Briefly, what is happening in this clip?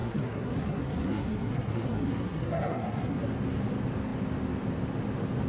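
Inside a V/Line VLocity diesel railcar under way: the steady hum of its underfloor diesel engine over wheel and rail noise.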